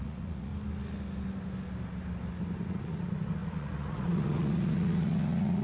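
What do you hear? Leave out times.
Motorcycles passing close by one after another, their engines revving up and down with stepped changes in pitch as they shift gears.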